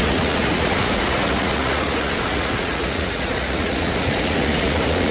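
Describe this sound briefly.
Small ocean waves breaking and washing up a sandy beach.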